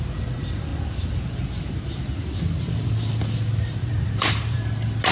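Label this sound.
burning bamboo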